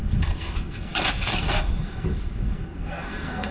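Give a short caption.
Wind buffeting the microphone with a constant low rumble, over scattered scrapes and clicks of small metal stove parts being handled while a survival-tin stove is readied for relighting.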